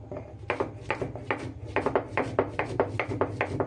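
Stone muller (nora) grinding dried red chillies and black peppercorns on a flat grinding stone (shil). The stone knocks and scrapes in quick rhythmic back-and-forth strokes, about four to five knocks a second.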